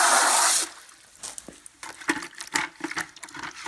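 Garden hose spray nozzle hissing as it sprays water into a plastic bucket, shut off suddenly about a second in. Then small irregular splashes and knocks as the water is swirled and the bucket wiped out by hand.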